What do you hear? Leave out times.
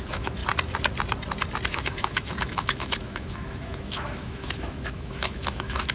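Golden snub-nosed monkey picking at and eating a peeled orange: quiet, irregular small clicks of peel and pulp tearing and of chewing.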